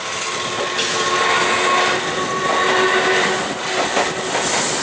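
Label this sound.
train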